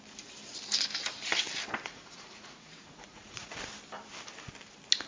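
Paper and a transparent grid sheet being handled and lifted off a table: soft rustling and crinkling, busiest about half a second in, with scattered light taps and one sharp click near the end.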